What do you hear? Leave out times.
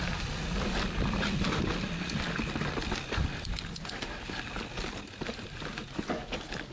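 Wind buffeting the microphone and tyre noise from a bike ridden over a rough trail.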